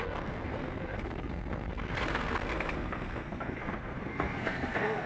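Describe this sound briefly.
Wooden roller coaster train running fast along its track: a continuous rumbling clatter of wheels on the wooden track, with wind rushing over the front-seat microphone.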